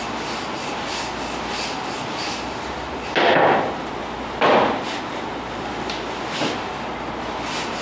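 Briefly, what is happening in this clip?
Wooden rolling pin working pâte sucrée tart dough on a floured stainless-steel table: quiet repeated rubbing strokes.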